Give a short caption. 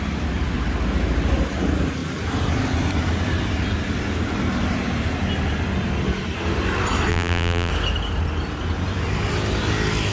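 Road traffic on a busy multi-lane road: a steady rumble of engines and tyres, with vehicles passing now and then.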